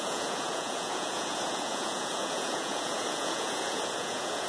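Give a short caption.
A river in flood, swollen brown water rushing over rapids with a steady, unbroken roar of moving water.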